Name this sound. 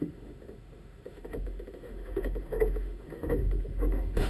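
boat at dock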